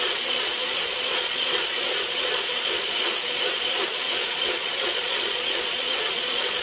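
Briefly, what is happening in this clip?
A few small clicks as the jar is seated on a personal blender.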